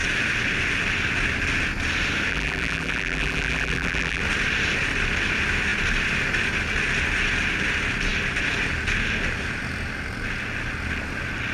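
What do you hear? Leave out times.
Suzuki KingQuad ATV engine running steadily while riding a gravel trail, under a steady rush of wind on the microphone and tyre noise.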